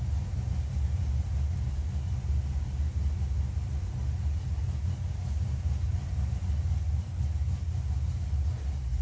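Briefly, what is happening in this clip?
1951 Chevrolet 3100 pickup's engine idling steadily in a garage, a low, even running sound with a short break late on.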